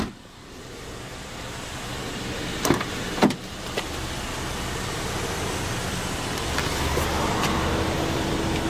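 A 2012 Honda Accord's trunk lid slams shut once, the loudest sound, under half a second in. About two and a half and three and a half seconds in come two sharp clicks of a rear door latch opening. A low steady rumble grows louder through the second half.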